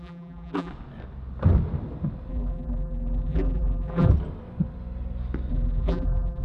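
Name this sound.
tennis balls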